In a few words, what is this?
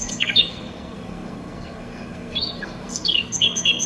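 songbird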